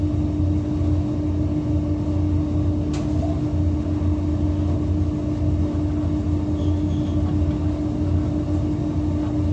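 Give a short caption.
Metal pipe fittings and valves being handled and worked on, giving scattered metallic clinks and knocks.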